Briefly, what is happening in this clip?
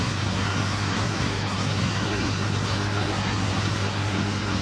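Cessna 152's four-cylinder Lycoming engine droning steadily at approach power, heard inside the cockpit with rushing airflow noise.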